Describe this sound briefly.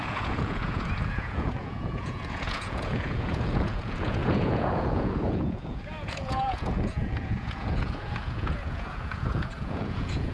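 Wind rushing over a helmet-mounted action camera's microphone as a mountain bike rides fast down a dirt slalom track, with the tyres rumbling over the dirt and scattered knocks and rattles from the bike over bumps.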